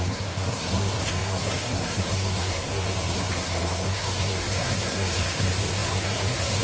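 Hot oil sizzling in a kadhai as gujiyas are slid in and start to deep-fry, over a steady low hum.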